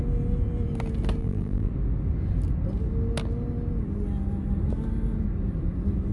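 Steady low rumble of a car on the move, heard from inside the cabin, with a droning engine tone that shifts pitch a few times. A few sharp clicks come through, two close together about half a second in and one near the middle.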